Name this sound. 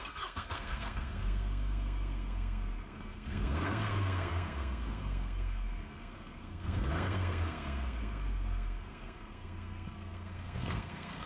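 car engine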